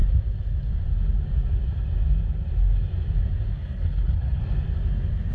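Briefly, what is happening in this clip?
Steady low rumble of a motorcycle on the move, wind and engine noise on the rider's microphone.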